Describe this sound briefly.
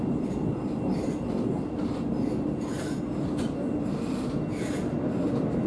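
Madrid Metro series 8400 train running through a tunnel, wheels rumbling with repeated clicks over the track, heard from inside the car.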